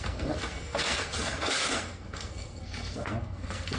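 Cardboard band saw blade box being opened and handled: a short rustle about a second in, then a louder burst of cardboard rustle just before the halfway point.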